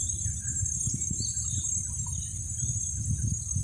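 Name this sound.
insects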